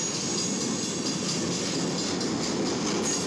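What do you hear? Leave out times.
Freight cars of a long manifest train rolling steadily past close by: a continuous rumble of steel wheels on rail, with occasional sharp clicks as the wheels pass over rail joints.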